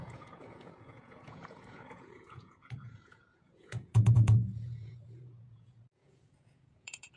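A ladle stirring soup in a steel pot. Soft swishing comes first, then a quick run of sharp clinks about halfway through as the ladle knocks against the pot, and a few lighter clicks near the end.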